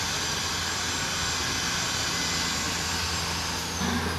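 Heavy earthmoving machinery (excavators and wheel loaders working a dig) running as a steady diesel engine drone, which gets a little louder about three and a half seconds in.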